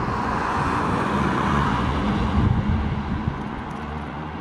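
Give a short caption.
A motor vehicle's engine running over steady road noise.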